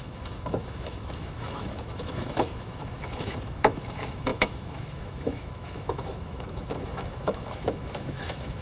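Rubber trunk weatherstrip being pressed by hand onto the pinch weld of a 1979–1993 Mustang's trunk opening: scattered soft clicks and taps, about one every second, over a steady low hum.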